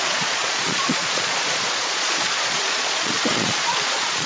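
Steady rush of churning pool water, with a few light splashes from a toddler wading, the sharpest about half a second in.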